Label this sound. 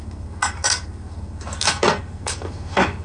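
water pouring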